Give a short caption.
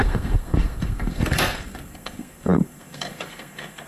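Clicks, taps and rustles of hands working stiff electrical wires into a metal breaker panel.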